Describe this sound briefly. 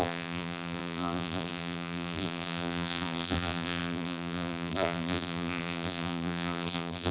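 Scissors snipping through thin cardboard in a series of separate, irregular crisp cuts, with the cardboard rustling as it is handled between them.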